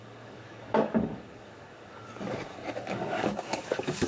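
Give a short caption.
A cardboard mailer box being handled and opened.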